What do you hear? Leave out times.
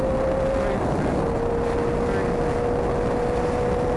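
Motorcycle engine under way with heavy wind rush.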